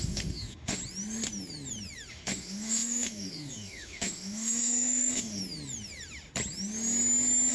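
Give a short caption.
Gear-reduction starter motor from a 2006 Pontiac GTO's 6.0L LS2, run on the bench: a few short clicking bursts.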